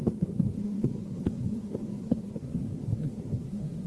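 A low, steady hum with a faint drone, broken by about a dozen irregular soft knocks and clicks.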